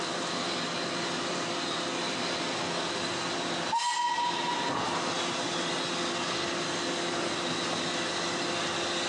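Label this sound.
steam whistle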